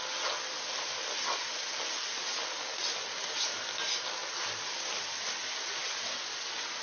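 Pork pieces with onion and carrot sizzling in a kazan while being stirred with a wooden spatula. A steady frying hiss runs under scattered scrapes and knocks of the spatula against the pot.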